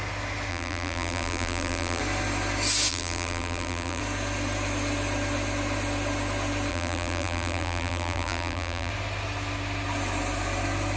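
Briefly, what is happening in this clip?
Truck-mounted crane working: the truck's diesel engine runs steadily, and a hydraulic whine shifts in pitch several times as the boom lifts a slung steel H-beam.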